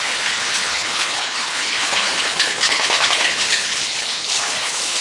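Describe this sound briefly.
Garden hose spraying water onto a dog's coat and the wet pavement.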